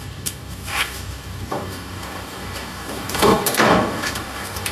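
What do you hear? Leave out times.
Loose sheet-metal fender panel being offered up to a Porsche 914's rear quarter and shifted about: scattered sharp knocks and clacks of metal on metal.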